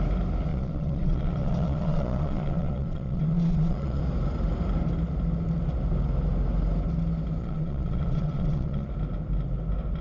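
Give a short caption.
Race truck's engine running loud and steady at speed, heard from its hood with a constant rush of air over the microphone.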